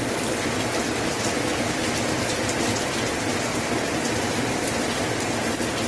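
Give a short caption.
Heavy rain pouring steadily: a dense, even hiss with many small drop ticks scattered through it.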